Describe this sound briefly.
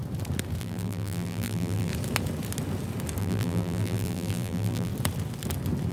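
Steady low crackling noise, with many scattered sharp clicks and pops and a few louder snaps.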